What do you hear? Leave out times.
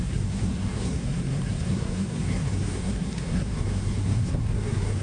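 John Deere Z235 zero-turn mower's 20-horsepower engine running steadily, with its 42-inch deck blades engaged and cutting grass.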